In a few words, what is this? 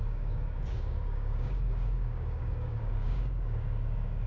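truck engine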